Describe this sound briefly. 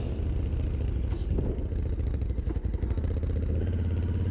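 Suzuki VZ800 Marauder's V-twin engine running while riding, its pitch rising several times as the bike accelerates, with drops in between where the revs fall back.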